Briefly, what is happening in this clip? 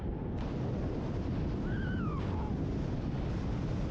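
Loud, steady rush of wind over the microphone of a camera carried by a wingsuit flyer in high-speed flight.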